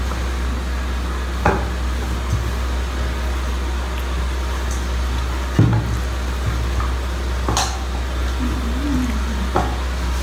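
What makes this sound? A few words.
spoon and pot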